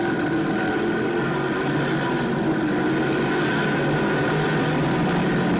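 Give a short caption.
Small-block V8 dirt modified race cars racing around the track, a loud continuous engine drone from several cars at once.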